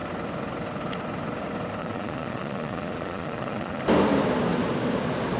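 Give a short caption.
Road traffic at an intersection.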